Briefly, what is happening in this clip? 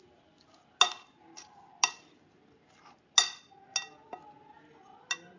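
Metal potato masher mashing boiled potatoes in a ceramic bowl, knocking against the bowl.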